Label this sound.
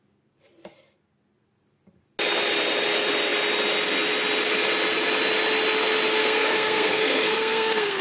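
hand mixer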